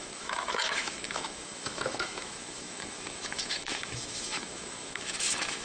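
A Pokémon trading card being slipped into a plastic card sleeve: soft scattered rustles and scrapes with small clicks, a louder rustle about half a second in and a sharper click about three and a half seconds in.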